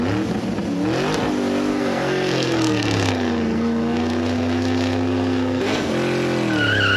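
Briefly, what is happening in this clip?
Dubbed truck engine sound, revving and straining with its pitch rising and falling.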